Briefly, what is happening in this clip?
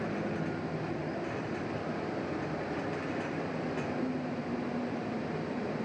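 Rubber-tyred Bombardier Innovia APM 100 people-mover car running along its guideway, heard from inside the car.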